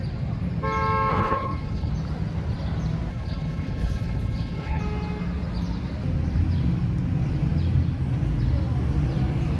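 Street traffic running steadily, with a vehicle horn honking once, loud and under a second long, about half a second in, and a second, fainter horn beep about four and a half seconds in.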